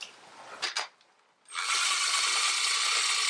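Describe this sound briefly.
Cordless Ryobi driver with a 9/16 deep socket running against the top motor mount bolts.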